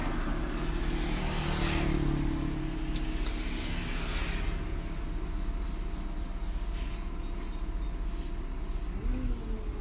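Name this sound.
air brake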